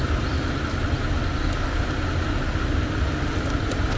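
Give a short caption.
Vehicle engine idling steadily, a low even rumble.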